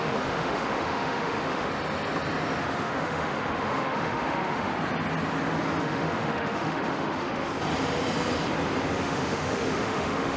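Diesel crawler excavators at work, a Caterpillar nearest: steady engine running under load with hydraulic noise as the boom and bucket swing, a little louder from about seven and a half seconds in.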